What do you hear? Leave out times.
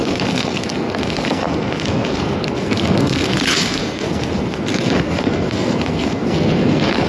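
Newspaper wrapping being torn, crumpled and pulled off by hand: a steady rustle broken by frequent sharp crackles and tears.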